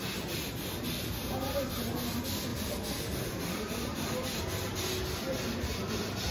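Ferris wheel turning: a steady, rhythmic rubbing and scraping from its drive, about four strokes a second, with faint fairground voices underneath.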